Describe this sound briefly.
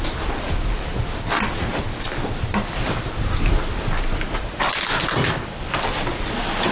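Footsteps crunching over fallen paint chips and debris on a floor.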